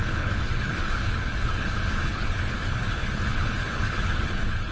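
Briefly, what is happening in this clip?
Onboard sound of a solar race car driving at speed: a steady rush of wind and road noise.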